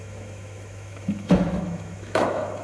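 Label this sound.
cricket bat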